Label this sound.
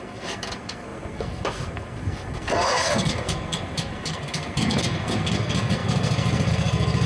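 lawn mower engine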